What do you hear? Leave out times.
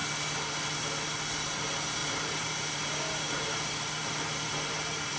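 Oil-burning R class 4-6-4 Hudson steam locomotive standing in steam: a steady, unbroken rush with a constant low hum and higher whining tones, unchanging throughout.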